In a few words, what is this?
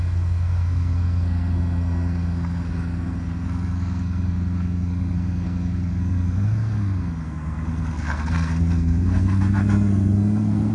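car engine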